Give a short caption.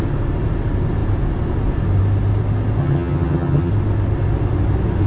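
Diesel railcar running with a steady rumble of engine and wheels on rail.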